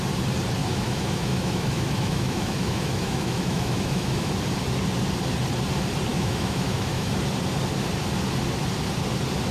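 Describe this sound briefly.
Water rushing down a small rocky river waterfall and rapids: a loud, steady wash of white water.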